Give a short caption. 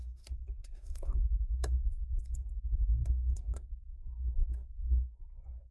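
Thin double-sided adhesive tape being pulled, torn and handled off its roll, with crinkling of its plastic liner, coming in several short noisy spells with small clicks between. A steady low hum runs underneath.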